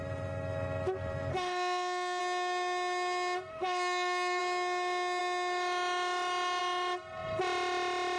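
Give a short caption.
Narrow-gauge train of two Lxd2 diesel locomotives rumbling along.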